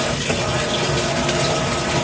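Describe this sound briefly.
Electrolux LAI17 17 kg top-load washing machine running with water in the tub.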